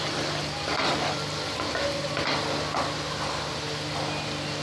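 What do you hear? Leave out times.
Spice paste sizzling in oil in a non-stick pan over a low flame.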